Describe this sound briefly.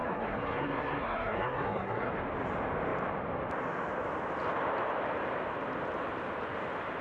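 An explosive volcanic eruption venting an ash column.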